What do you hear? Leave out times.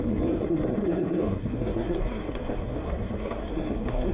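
Electric drivetrain whine of a 1/10 scale Axial SCX10 II RC crawler with an 80-turn motor, crawling off-road.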